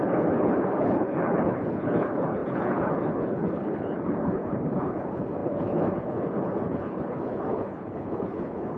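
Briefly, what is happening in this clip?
Jet noise from a Boeing 787 Dreamliner's two General Electric GEnx turbofans at takeoff climb thrust.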